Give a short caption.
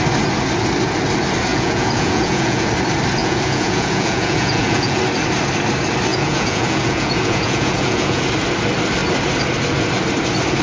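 Belt-driven peanut sheller (groundnut decorticator) running steadily, powered by a stationary flywheel engine, with the rattle of shelled peanuts pouring down the chutes onto a shaking mesh sieve.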